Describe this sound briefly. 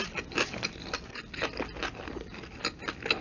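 Close-miked eating of a cheeseburger: biting and chewing mouth sounds, a steady run of small irregular clicks.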